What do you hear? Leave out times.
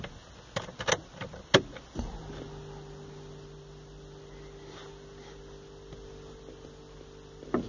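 Short plastic clicks of an Opel Vectra's climate-control buttons and rotary knob being pressed and turned, many times.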